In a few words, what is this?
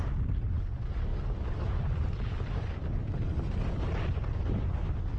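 wind and skis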